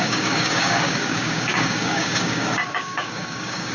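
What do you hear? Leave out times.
Steady sizzle and hiss from a hot hibachi griddle as oil and food burn in an onion volcano.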